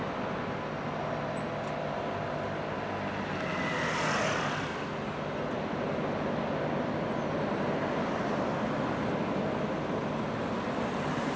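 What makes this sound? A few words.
traffic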